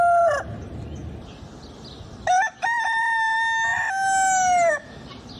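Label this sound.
rooster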